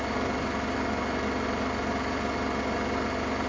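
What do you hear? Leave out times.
Samsung Eco Bubble front-loading washing machine in its spin stage, the drum turning at speed with a steady hum and whine.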